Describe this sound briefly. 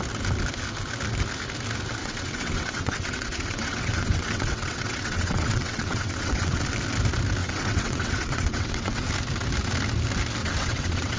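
Steady rush of airflow over a glider's canopy, heard from inside the cockpit, with scattered light ticks early on.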